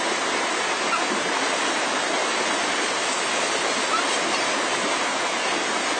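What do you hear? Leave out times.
Shallow river water rushing over and between boulders in small rapids: a steady, even rushing noise.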